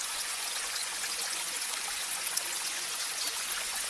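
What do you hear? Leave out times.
Steady rushing-water ambience: an even, unbroken hiss of running or falling water, with faint low tones coming and going beneath it.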